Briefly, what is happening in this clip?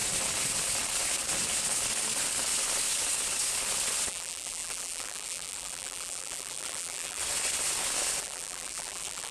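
Steady monsoon rain falling: an even hiss thick with tiny drop ticks.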